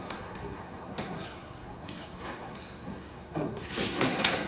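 Small metal ceiling-fan parts clicking and rattling as they are handled. There is a sharp click about half a second in and a louder run of clicks and rustling near the end.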